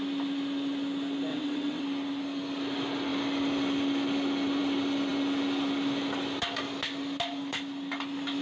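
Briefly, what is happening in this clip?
Steady hum and hiss of a forge's electric blower, with two runs of quick hammer blows on a red-hot hoe blade.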